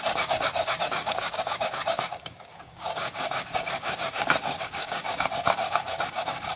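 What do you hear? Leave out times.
Apple pieces being ground in a hand-twisted grater lid on a glass bowl, a rasping scrape.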